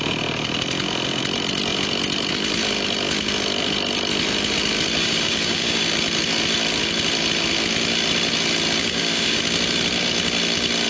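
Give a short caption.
Stihl two-stroke chainsaw idling steadily while its carburettor idle and low-speed screws are being adjusted to cure a lean-running condition.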